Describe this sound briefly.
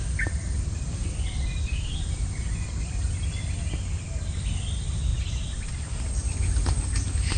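Several birds calling in short chirps.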